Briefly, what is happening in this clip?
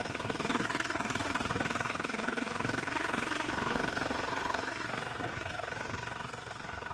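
Single-cylinder four-stroke engine of a 2003 Suzuki Eiger 400 ATV under way.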